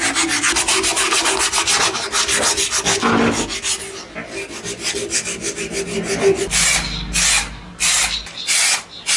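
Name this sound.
sandpaper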